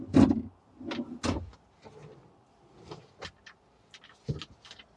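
Camper-van kitchen drawers and cabinet doors with soft-close runners and latches being pulled open and pushed shut. There are a few sliding knocks in the first second and a half, light clicks after that, and a dull thump near the end.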